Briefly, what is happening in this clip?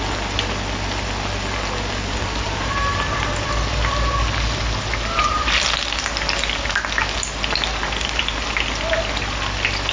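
Corn fritters deep-frying in hot oil: a steady sizzle with many sharp crackling pops.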